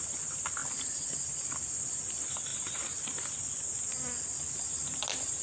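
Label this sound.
insects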